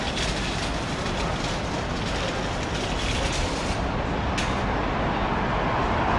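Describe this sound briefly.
Street traffic: motor vehicles passing close by.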